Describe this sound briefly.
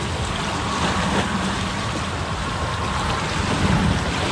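Small waves washing steadily onto a shallow shore, with wind rumbling on the microphone.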